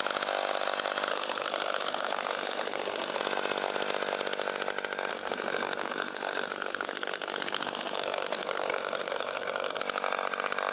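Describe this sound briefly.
Poulan 361 bow-bar chainsaw's 59cc two-stroke engine running.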